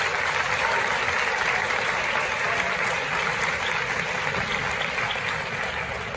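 Large audience applauding, a dense steady clapping that dies away in the last second or so.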